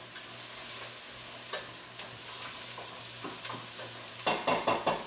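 Food sizzling steadily in a pan on the stove while it is stirred, with a quick run of about nine utensil knocks against the pan near the end.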